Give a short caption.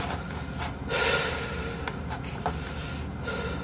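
A person sniffing and snorting through the nose.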